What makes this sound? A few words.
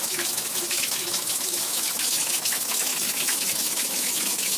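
running water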